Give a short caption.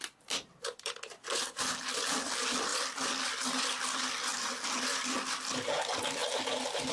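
Carbonated soda poured from a bottle over ice into plastic cups: a few clicks of ice first.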